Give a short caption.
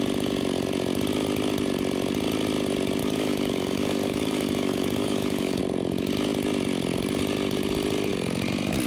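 Stihl chainsaw running steadily.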